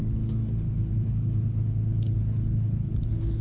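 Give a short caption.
A steady low mechanical hum, like an engine running.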